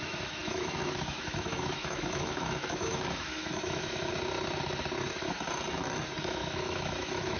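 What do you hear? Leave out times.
Electric kitchen mixer beating sponge-cake batter.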